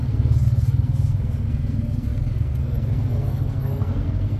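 Steady low engine rumble with a fast, even pulse, running without a break.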